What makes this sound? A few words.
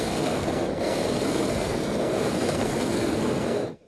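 balloon burner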